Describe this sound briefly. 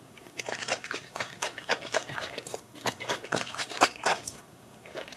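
Clear plastic bottle crinkled and tapped by hand close to the microphone, in three runs of crackling clicks with short pauses between them.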